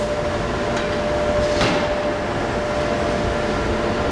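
Steady, loud drone of drop-forge shop machinery and furnace, with a steady hum running through it and one sharp metallic clank about two seconds in as the hot billet is handled with tongs.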